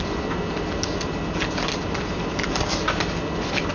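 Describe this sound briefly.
Origami paper being folded and creased by hand: soft, irregular crinkles, taps and rubbing of the paper, over a faint steady hum.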